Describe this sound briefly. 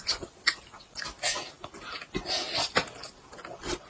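A toddler biting and chewing a large piece of cooked meat held in both hands, close to the microphone: irregular wet smacks and clicks of the mouth and teeth.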